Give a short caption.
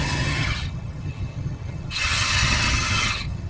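Cordless drill driving screws into wooden boards in four short runs.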